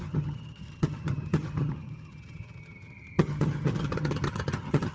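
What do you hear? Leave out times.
Aerial fireworks display: a rapid string of shell bursts and sharp bangs, with whistling shells sliding down in pitch over them.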